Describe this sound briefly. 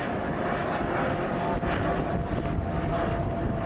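Jet airliner flying overhead, its engines a loud, steady rush of noise.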